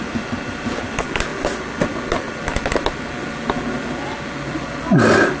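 Fingernails tapping and scratching on a hardwood floor, an irregular run of quick clicks lasting about two seconds. About four and a half seconds in comes a brief, louder breathy sound whose low pitch falls.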